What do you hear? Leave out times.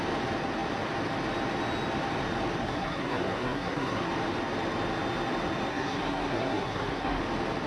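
Steady, unchanging rush and hum heard inside an F-16 Fighting Falcon's cockpit in flight.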